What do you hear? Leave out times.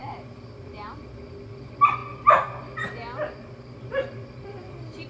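A woman's voice giving short, scattered commands to a dog, with quiet outdoor background between them.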